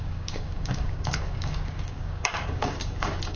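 Metal spoon stirring thick wheat-flour and semolina batter in a stainless steel bowl: irregular clicks of the spoon against the steel and wet squelches of the batter, over a steady low hum.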